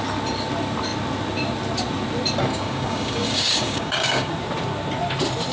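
Dishes and utensils clinking and knocking in a restaurant kitchen, over a steady background hum. There are a few scattered clicks, a louder clatter just before three and a half seconds in, and a quick run of knocks right after it.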